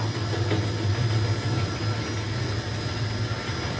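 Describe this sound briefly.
Industrial shredder for nylon fishing net running steadily.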